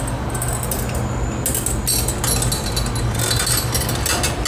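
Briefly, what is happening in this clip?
Aluminium craft wire being bent and wound around a wooden spatula handle: light metallic ticks and scrapes throughout.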